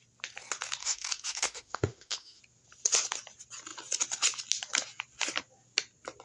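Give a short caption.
Handmade paper blind bags being handled and torn open: irregular rustling, crinkling and tearing of paper in several bouts.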